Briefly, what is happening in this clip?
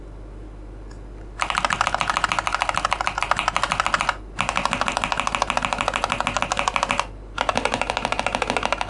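Fast typing on an RK61 60% mechanical keyboard fitted with tape, PE foam and case foam mods.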